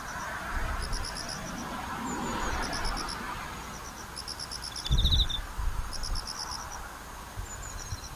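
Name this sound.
insect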